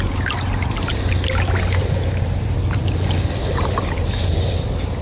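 River water lapping and splashing lightly, with short ticks scattered through the first two seconds and again around four seconds, over a steady low hum.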